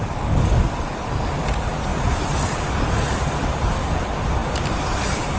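A moving motorcycle heard from its own mounted camera: wind buffeting the microphone over a steady low rumble of engine and road noise.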